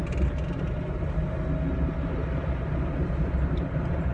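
A car running, heard from inside the cabin: a steady low rumble with a faint, steady whine above it.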